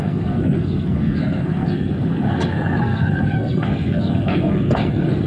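A rooster crowing faintly in the distance over a steady low outdoor rumble, with two sharp knocks near the end.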